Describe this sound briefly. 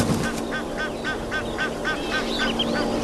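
Birds calling.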